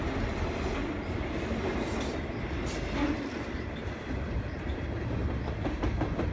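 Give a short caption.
CN freight train of double-stack container well cars rolling past close by: a steady, loud rumble of steel wheels on rail, with irregular clicks and clanks from the wheels and car couplings.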